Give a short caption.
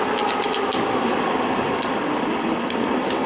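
Small, sharp clicks of a Panasonic GH5's rear control dial turning under a thumb, coming in short irregular runs, each click one step through the white balance settings.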